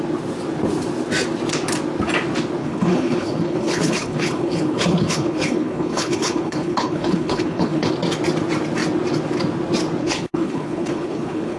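A metal fork scraping and clicking against a stainless steel mixing bowl as eggs and flour are stirred together, in quick, uneven strokes that stop about ten seconds in. A steady low hum runs underneath.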